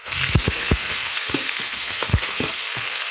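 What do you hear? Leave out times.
Spices tempering in hot oil in a frying pan, with scattered sharp pops and spatula clicks.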